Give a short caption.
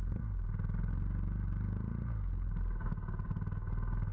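Trials motorcycle engine running and revving up and down on a rocky climb, heard close up from a camera on the bike, with scattered knocks from the ride over rock.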